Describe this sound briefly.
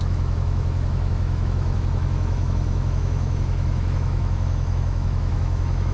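Single-engine light aircraft's piston engine idling with the propeller turning, a steady low drone heard from inside the cockpit.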